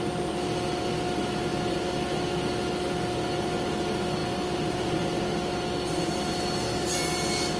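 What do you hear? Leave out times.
Steady hum of a workshop machine's motor running at constant speed.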